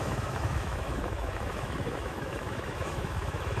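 Motorbike ridden slowly, giving a steady low rumble of engine and road noise heard from the rider's seat.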